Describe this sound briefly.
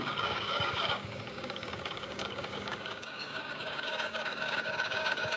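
A machine running steadily, with a hum of held tones and a fast, irregular rattle of clicks.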